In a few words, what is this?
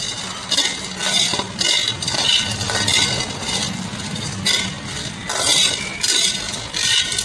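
spatula and wok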